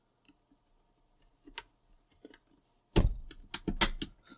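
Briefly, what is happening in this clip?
Hard plastic clicks and knocks as the front piece of a VAX 2000 vacuum cleaner's handle is pushed and realigned onto the switch housing. Scattered light ticks.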